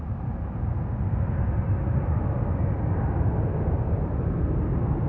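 Jet engine noise from a Gulfstream G-IV's Rolls-Royce Tay turbofans as it taxis: a steady low rumble under a hiss that grows steadily louder.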